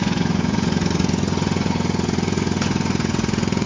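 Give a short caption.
Small electric screwdriver running steadily with a fast rattle, backing a screw out of a cable modem's plastic case.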